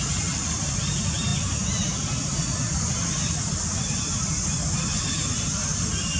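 Steady outdoor ambience: a constant high insect drone over a low rumble, with a few faint bird chirps.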